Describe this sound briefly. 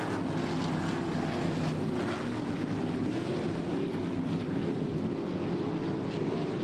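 A pack of winged dirt-track sprint cars racing, their V8 engines making a continuous loud din. Several engines sound at once, their pitch wavering up and down.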